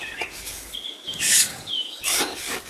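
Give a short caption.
Small birds chirping and calling over and over, mixed with short scrapes of a small steel trowel through damp sand and cement mix.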